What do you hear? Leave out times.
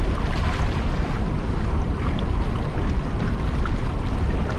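Rushing, churning water of a dam spillway outflow with the gates wide open, a steady roar, with wind buffeting the microphone.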